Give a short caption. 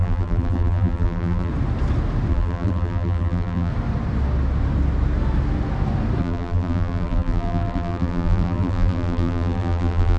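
Steady street traffic noise from the road along the promenade, a continuous low rumble with no distinct passes or horns.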